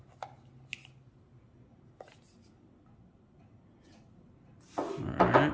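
Handling of a smart lock's box and packaging: a few faint clicks and taps, then about five seconds in a loud burst of rustling and scraping lasting about a second, as the lock unit is pulled out of its packaging.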